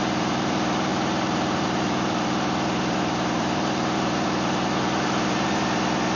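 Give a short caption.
Richpeace twelve-head flat embroidery machine running steadily, all heads stitching together in a fast, even mechanical chatter over a constant hum.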